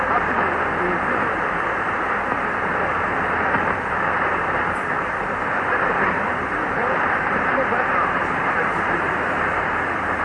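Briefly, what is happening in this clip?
Weak shortwave AM signal from Radio Congo on 6115 kHz through a Kenwood TS-2000 receiver: a voice faintly heard under steady static and hiss. The audio is muffled and narrow.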